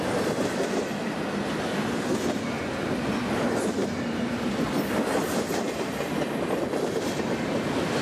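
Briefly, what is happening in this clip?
Double-stack container well cars of a freight train rolling past close by: a loud, steady rumble of steel wheels on rail with clicking as the wheels pass over rail joints.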